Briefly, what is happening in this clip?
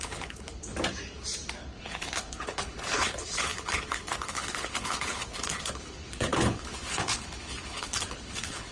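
Packing wrap crinkling and tearing as wrapped succulent plants are unwrapped by hand.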